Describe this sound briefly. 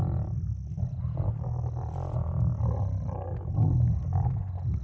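Lions growling low and drawn-out while biting an impala trapped in mud, the growls broken by short pauses.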